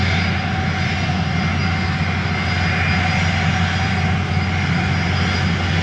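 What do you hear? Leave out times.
Steady riding noise from a camera on the handlebars of a moving vehicle.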